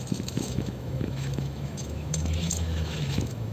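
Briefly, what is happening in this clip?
A tortoise biting into and chewing a ripe strawberry: faint, soft, wet crunching clicks at irregular intervals.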